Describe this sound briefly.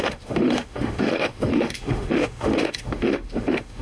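Dry chalk being bitten and chewed close to the microphone: a dense run of sharp, dry crunches with a scraping texture, one close after another.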